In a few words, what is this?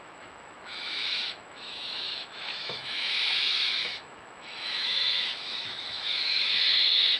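barn owl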